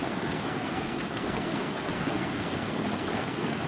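Steady din from a dense flock of thousands of domestic laying ducks crowded together, their many calls and movements blending into one continuous noise with no single call standing out.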